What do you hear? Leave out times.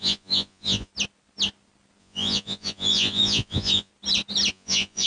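A group of young chicks peeping.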